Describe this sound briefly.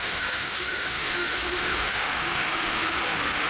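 N-gauge model train running on its track: a steady whirring hiss of motor and wheels, with a motor whine that wavers and shifts in pitch.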